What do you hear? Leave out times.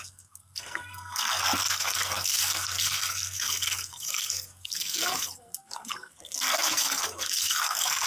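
Laundry being washed and rinsed by hand in a basin of soapy water: wet clothes squeezed, lifted and splashed, giving irregular bursts of splashing and dripping with short pauses between.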